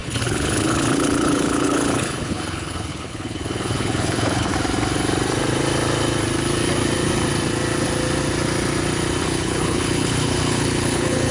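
2017 RPS 125cc Sporty ATV's four-stroke single-cylinder engine running while the ATV is ridden. The throttle eases off briefly about two and a half seconds in, then the engine holds a steady pace.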